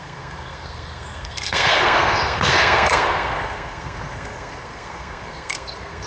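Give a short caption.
Handgun shots fired at a range target.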